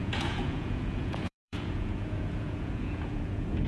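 Handling of a plastic soap dispenser on its metal stand bracket: two light clicks in the first second and a half over faint room noise, then the sound drops out completely for a moment.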